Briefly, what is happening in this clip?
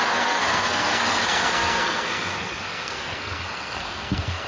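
Two cars passing along a snowy road, the hiss of tyres swelling up and fading away each time.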